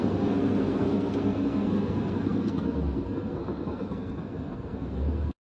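Engine and road noise of a minibus heard from inside the passenger cabin while riding, loud and steady with a low hum. It cuts off abruptly near the end.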